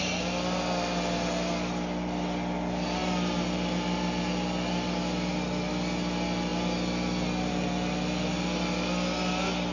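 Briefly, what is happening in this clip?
Walk-behind petrol road saw running, its blade cutting into the road surface with a loud high hiss over a steady engine note.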